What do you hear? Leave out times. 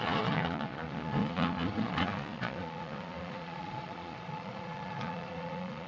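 Hitachi EX200-1 hydraulic excavator running with a steady whine.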